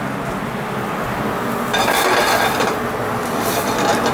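Diced vegetables going into a frying pan of hot oil, breaking into a sudden sizzle about one and a half seconds in, then a spatula stirring and scraping them around the pan as they fry.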